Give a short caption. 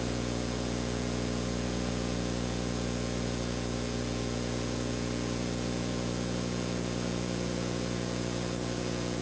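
Steady electrical hum with a constant background hiss, unchanging throughout, on the soundtrack of a silent home-movie transfer.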